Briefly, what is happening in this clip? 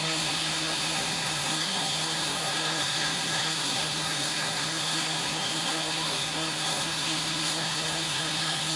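Fadal CNC vertical machining center running a machining cycle: the spindle runs at a steady speed, giving a steady whine of several held tones over the hiss of flood coolant spraying inside the enclosure.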